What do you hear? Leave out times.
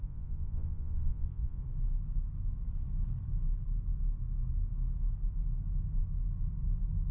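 Renault Trafic van driving, heard from inside the cab: a steady low rumble of engine and road noise.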